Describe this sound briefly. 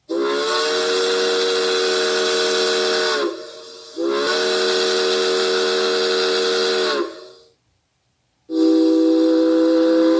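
Southern Railway #4501's three-chime steam whistle sounding four loud blasts, each a steady chord over a rush of steam.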